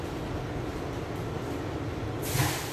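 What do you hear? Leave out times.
Inside a New York subway R62A car arriving at a station: a steady low rumble of the car and its running gear.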